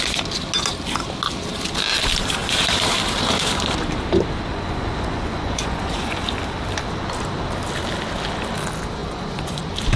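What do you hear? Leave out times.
A spoon clinking and scraping against metal noodle bowls and small seasoning bowls as the bowls are topped with sauce and ground seasoning.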